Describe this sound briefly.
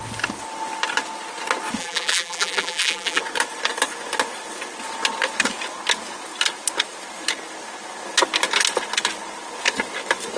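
Plastic track sections of a Lionel John Deere battery-powered toy train set clicking and clattering as they are snapped together and set down on a tabletop: a run of irregular sharp plastic clicks.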